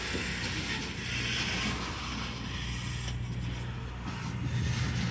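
Freight cars rolling slowly past, their wheels and running gear creaking and clanking over a steady low hum.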